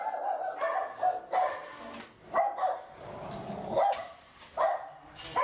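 Dog barking over and over, about one bark a second.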